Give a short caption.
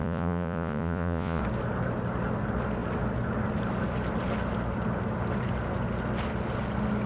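Engines of a 65 m car ferry running with a steady low drone while it manoeuvres alongside the quay to berth, growing a little louder as it comes in.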